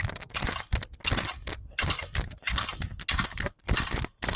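Weighted metal training bar ringing and clinking with each quick push-out: a rapid run of sharp metallic clicks, about four or five a second.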